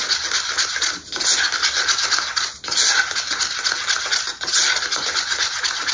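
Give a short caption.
A stir stick scraping rapidly round the inside of a small cup while stirring a thick acrylic paint mix to break up clumps.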